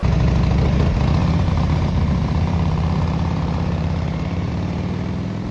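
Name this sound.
motorcycle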